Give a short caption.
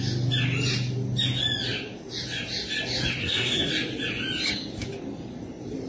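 A coleiro-do-norte (Sporophila seedeater) singing one long, fast phrase of jumbled twittering notes.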